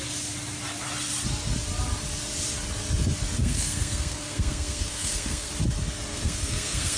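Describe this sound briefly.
Compressed-air spray gun hissing steadily as it sprays finish onto a wooden canoe hull.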